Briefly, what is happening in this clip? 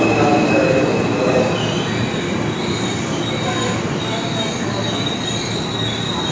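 KRL Commuter Line electric train, an ex-Japanese 205 series set, rolling along the platform with steady running noise and a high-pitched wheel squeal.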